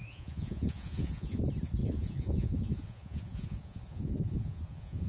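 Gusty wind buffeting the microphone in irregular low rumbles. A steady high insect buzz comes in about half a second in and holds.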